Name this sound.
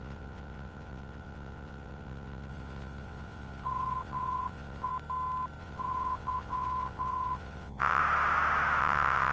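aircraft engine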